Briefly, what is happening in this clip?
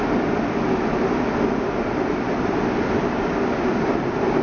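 Rusich 81-740/741 metro train heard from inside the car as it accelerates.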